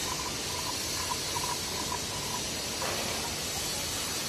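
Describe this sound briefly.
Electroslag welding in progress on a steel joint: a steady, loud hiss over a continuous industrial background.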